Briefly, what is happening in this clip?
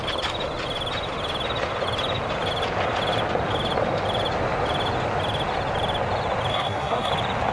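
Crickets chirping in a steady, even rhythm of high-pitched pulses over a rushing background noise.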